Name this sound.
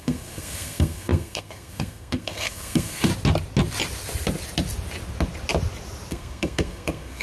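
tapping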